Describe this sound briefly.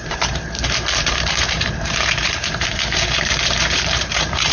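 Water boiling in a pot around a block of instant ramen noodles, with stretches of crinkling and rustling from the soup-powder sachet as it is emptied over the noodles.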